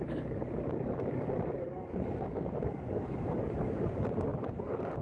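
Wind rushing over the microphone on a moving motorcycle, over the bike running along a gravel road.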